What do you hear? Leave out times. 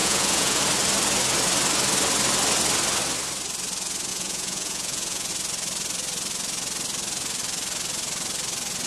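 Vibratory finishing tub running: cone-shaped finishing media churning and hissing under a water spray, over a steady machine hum.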